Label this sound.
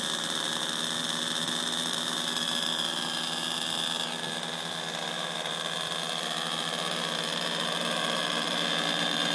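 model aircraft engine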